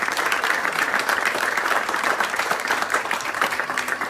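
Audience applauding: dense, steady clapping from many hands, tapering off near the end.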